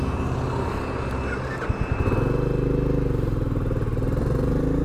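Motorcycle engine running as the bike pulls away under a rider and passenger. The engine note shifts with a short click about two seconds in, then runs stronger and evenly pulsing.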